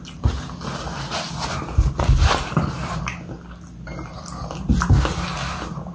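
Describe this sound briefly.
Close-up chewing and mouth sounds of raw salmon sashimi being eaten.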